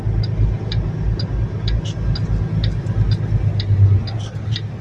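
Semi-truck's diesel engine rumbling low at slow speed, heard inside the cab, with a steady ticking about twice a second over it.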